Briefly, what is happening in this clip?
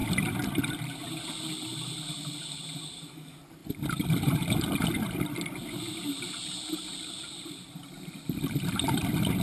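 Scuba diver breathing through a regulator underwater: a soft hiss on each inhale.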